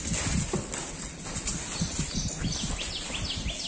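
Goats' hooves shuffling and stepping on the pen's concrete floor, short soft thuds and scuffs. From a little past halfway, a bird chirps rapidly, about four quick falling chirps a second.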